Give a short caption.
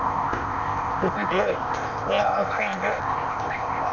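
Distant shouted voices.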